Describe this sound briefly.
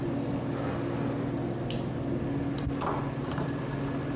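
Magicycle Ocelot Pro e-bike's chain and rear derailleur running steadily as the pedal is turned by hand and the rear wheel spins.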